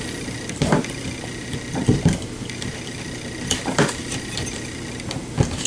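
Nylon zip ties being pulled tight by hand around a small FPV board camera on a multirotor frame: a handful of short plastic clicks and handling rustles spread out over a few seconds, the loudest about three and a half seconds in.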